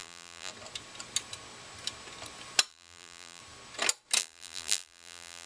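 Magnavox Mini record player's automatic tonearm return at the end of a 45 rpm single. Faint ticks of the stylus in the run-out groove give way to a sharp click about two and a half seconds in. A quick run of clicks between three and a half and four and a half seconds in follows as the arm lifts, swings back and drops onto its rest, and the low hum underneath drops out.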